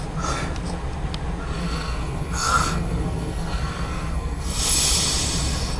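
A few hissing breaths or sniffs close to the microphone, the longest and loudest about four and a half seconds in, over a steady low rumble, with a couple of small clicks near the end.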